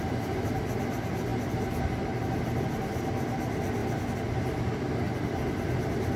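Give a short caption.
Steady mechanical hum and hiss with a few constant tones, unchanging throughout.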